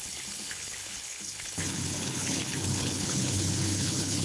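Flour-coated stuffed artichokes frying upside down in hot olive oil, a steady sizzle and crackle as their tops are sealed. The sizzle grows louder about two seconds in.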